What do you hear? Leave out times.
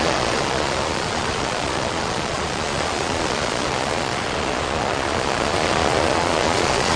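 Small sea waves breaking and washing up a sandy beach.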